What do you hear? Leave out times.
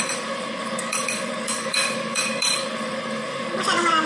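Metal spoon stirring macaroni and béchamel sauce in a bowl, clinking against the bowl's side at irregular intervals, each clink ringing briefly.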